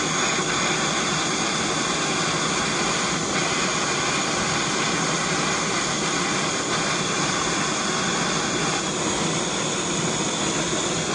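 Hand-held propane torch burning with a steady hiss as it heats flux in a steel horn tip, with one faint tick about three seconds in.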